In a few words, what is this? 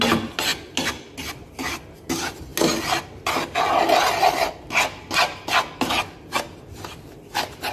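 spatula stirring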